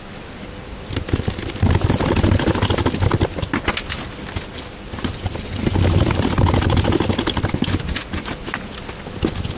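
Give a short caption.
Irregular light clicks and knocks of objects being handled.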